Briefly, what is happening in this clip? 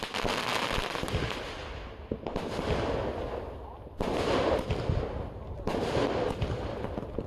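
Sky shot aerial fireworks firing: a long run of sharp bangs and crackles at uneven intervals as shells launch and burst overhead.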